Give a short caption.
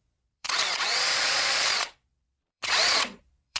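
A small electric motor whirring in four bursts with short gaps between them. Each burst spins up, holds a steady whine and winds down. The third burst is short.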